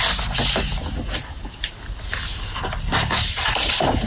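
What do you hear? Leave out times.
Pages of a photobook being turned and smoothed flat by hand: quiet, repeated paper swishes and rustles, with a few soft taps.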